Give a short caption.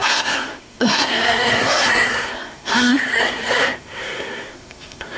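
A woman gasping and sobbing in distress.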